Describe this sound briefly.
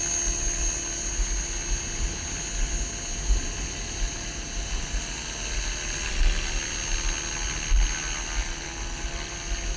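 Align T-Rex 600ESP electric RC helicopter spooling up.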